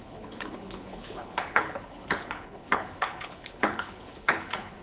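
A run of sharp clicks or knocks on a hard surface, roughly one every half second to second, starting about one and a half seconds in.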